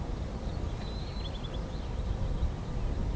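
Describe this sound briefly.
Wind buffeting the microphone, a steady low rumble that rises and falls.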